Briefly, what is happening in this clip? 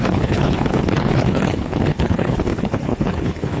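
Snowmobile engine running steadily while under way, with wind buffeting the microphone.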